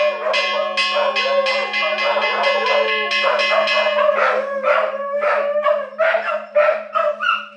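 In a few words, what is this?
temple bell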